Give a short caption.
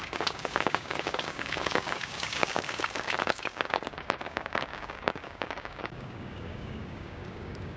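Rain pattering, heavier in some stretches and lighter in others.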